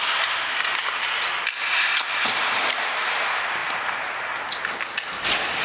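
Ball hockey game play: frequent sharp clacks and knocks of sticks and ball striking the floor and boards over a steady wash of noise.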